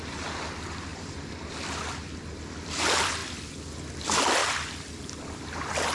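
Small waves washing onto a pebble shore, a swell about every second and a half, the loudest about four seconds in, over a steady low hum.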